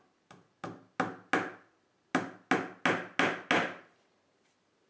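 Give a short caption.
Small hammer driving a one-inch brad nail into the corner of a pine box frame: a few light tapping blows.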